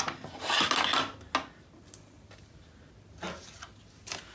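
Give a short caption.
Craft tools and paper cards being handled on a cutting mat: a few sharp clicks and taps.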